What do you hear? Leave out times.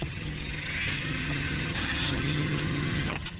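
Motorcycle engine accelerating hard, its pitch rising.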